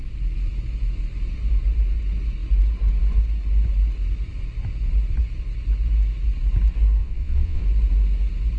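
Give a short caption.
Sport motorcycle running at low road speed, heard from on board as a steady low rumble.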